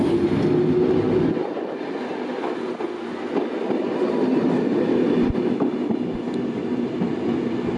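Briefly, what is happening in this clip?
CFL Series 2000 electric multiple unit running on the track with steady rail noise.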